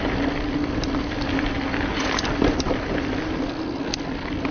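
Mountain bike rolling down a trail: steady rushing noise from tyres and air with a steady hum, broken by sharp clicks and rattles of the bike over bumps, the loudest a little under three seconds in.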